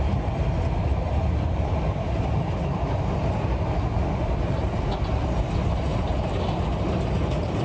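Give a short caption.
Empty iron-ore gondola cars of a long freight train rolling past close by. The steel wheels run steadily on the rails, with clicking as they pass over the track.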